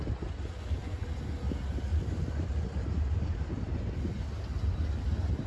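Wind buffeting the microphone over the low rumble of a slow-moving BNSF freight train and its GE diesel locomotives.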